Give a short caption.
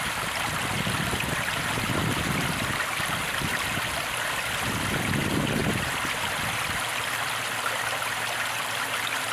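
Water rushing and foaming over and around rocks: a steady rush.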